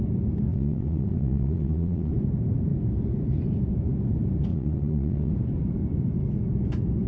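Steady low roar of a jet airliner in cruise flight, heard inside the cabin: engine and rushing airflow noise through the fuselage. Two faint clicks sound, one about four and a half seconds in and one about six and a half seconds in.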